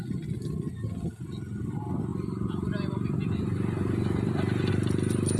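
A motorcycle engine idling close by, a steady low running sound that grows gradually louder from about one and a half seconds in. Faint voices can be heard under it.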